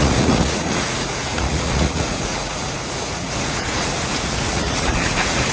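Steady wind noise rushing over the microphone, with a rumbling low end.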